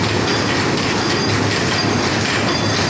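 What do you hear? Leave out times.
High-speed paper cup forming machine running, a steady, rapid mechanical clatter that keeps on without pause.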